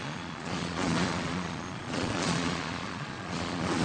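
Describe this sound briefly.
Gabion mesh machine running.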